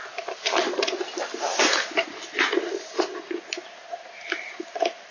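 A four-month-old baby sucking and mouthing another baby's hand: irregular wet smacking and sucking clicks.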